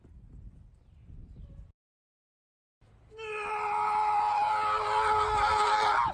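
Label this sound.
scream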